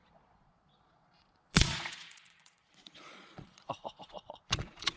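Single suppressed shot from a Tikka T1x MTR bolt-action rifle in .17 HMR: one sharp, loud crack about two seconds in with a short ringing tail. Lighter clicks and knocks follow over the last couple of seconds.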